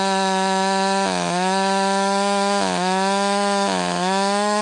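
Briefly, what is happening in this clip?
Ported, muffler-modded Husqvarna 372XP two-stroke chainsaw with a 24-inch bar cutting through a log, chips flying.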